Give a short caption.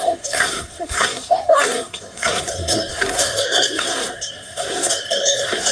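A sheep being milked by hand into a metal pot.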